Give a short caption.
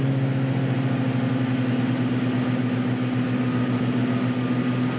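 Piper Seneca III's two turbocharged six-cylinder piston engines and propellers droning steadily inside the cockpit on final approach.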